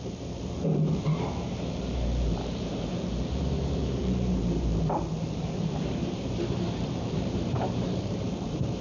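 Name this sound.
baby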